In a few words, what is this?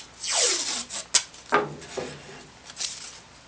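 tape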